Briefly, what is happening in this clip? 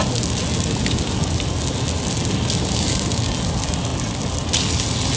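Slices of meat sizzling faintly and steadily on a hot griddle.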